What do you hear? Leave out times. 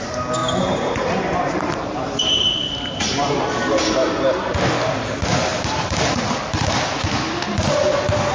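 Several basketballs being bounced on a sports-hall floor in irregular, overlapping dribbles, with people's voices talking in the background.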